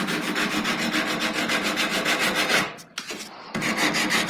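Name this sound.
sandpaper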